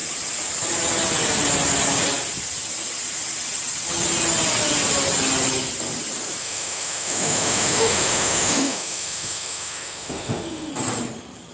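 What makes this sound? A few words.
angle grinder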